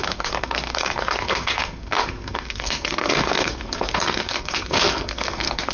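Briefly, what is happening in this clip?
Plastic snack bag crinkling and crackling as hands grip its sealed top and pull at it to open it.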